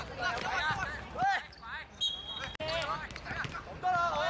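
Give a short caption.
Footballers shouting and calling to one another across the pitch, with scattered thuds of the ball being kicked on artificial turf.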